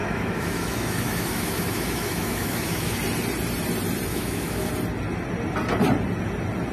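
Ro-ro ferry's engines running with a steady low drone, heard from the open bow deck. A high rushing hiss comes in for the first few seconds, and a brief sharp, falling sound stands out about six seconds in.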